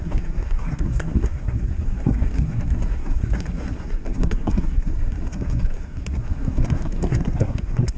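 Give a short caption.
Mountain bike clattering down a rocky singletrack: tyres crunching over loose stone, with a steady stream of irregular sharp knocks and rattles from the bike as it hits rocks.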